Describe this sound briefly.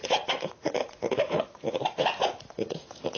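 Spider monkey giving a rapid string of short calls close to the microphone, mixed with clicks and handling noise as it grabs at the hand and phone.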